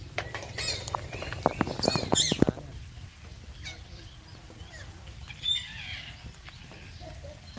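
Red-breasted parakeets calling: a run of harsh, squawking calls with a few sharp clicks in the first three seconds, then quieter with a single call near six seconds, over a low steady hum.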